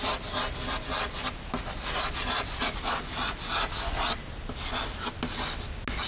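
Chalk writing on a blackboard: a quick run of short scratchy strokes, with a couple of sharp taps as the chalk strikes the board.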